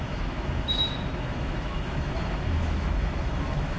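A spatula stirring and scraping minced meat around an aluminium pot over a gas flame, with a steady low rumble from the burner. The meat's own liquid has almost cooked off.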